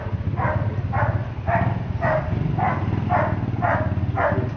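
A dog barking over and over at an even pace, about two barks a second, over the low steady running of a motorcycle engine.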